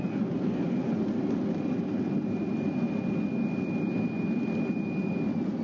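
Boeing airliner's cabin noise during the landing rollout: a loud, steady rumble of the jet engines and wheels on the runway, with a thin high engine whine that slides down in pitch near the end.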